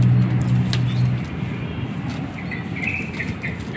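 A low steady hum that fades out about one and a half seconds in, then a short run of faint, high bird chirps near the end.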